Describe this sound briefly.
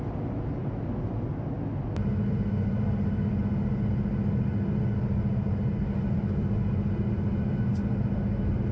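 Steady engine and airflow noise heard inside the cabin of a Boeing 737 MAX airliner.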